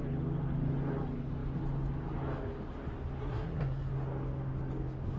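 Steady low engine drone with a held hum.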